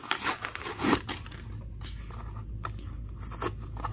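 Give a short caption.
Plastic blister pack and cardboard backing card of a diecast toy car being pulled and torn open by hand.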